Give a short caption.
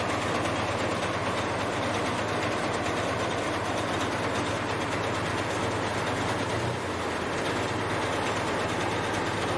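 Tank's diesel engine running steadily, heard from on the tank.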